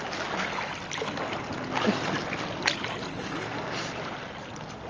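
Lake water splashing and lapping around a swimming golden retriever and a man, with a couple of sharper splashes about two and three seconds in.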